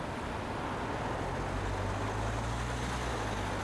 대한민국 서울특별시 서초구 교보타워사거리 - Kyobo Tower Junction
Kyobo Tower Junction, Cars and motorcycle passing by
교보타워사거리, 차도 자동차 등.
5 October 2019, ~16:00